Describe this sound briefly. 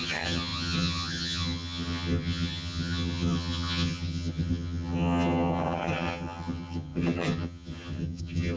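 Kayak fishing: a hooked fish being fought from a kayak.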